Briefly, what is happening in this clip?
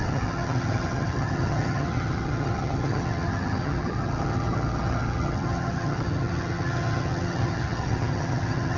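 John Deere X585 garden tractor's engine running at a steady speed under load as the tractor pushes snow with its front plow blade.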